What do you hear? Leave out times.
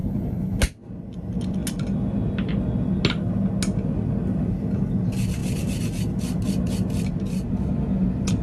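Hammer blows on the top die of a blacksmith's guillotine tool, fullering a hot steel spatula handle on the anvil: sharp metallic strikes at irregular intervals.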